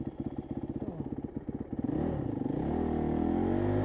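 Honda CRF dirt bike's single-cylinder four-stroke engine chugging at low revs in first gear on a climb, with rapid, even firing pulses. About two seconds in the throttle opens and the engine note rises and bends in pitch, getting louder and staying up to the end.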